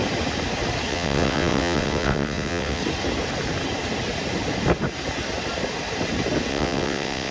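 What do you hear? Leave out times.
Steady running noise of a moving locomotive-hauled passenger coach heard from inside the car, with a few sharp knocks of the wheels over rail joints.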